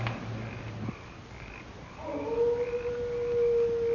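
A hound's long, drawn-out howl, the baying of the film's hound, starting about two seconds in on one steady pitch and growing louder. Faint short chirps repeat about twice a second behind it.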